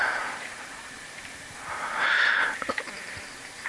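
A single breath into the microphone, about half a second long, a couple of seconds in, followed by a few faint clicks; otherwise quiet room tone.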